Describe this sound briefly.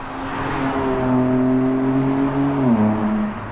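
Sports car passing at speed under acceleration.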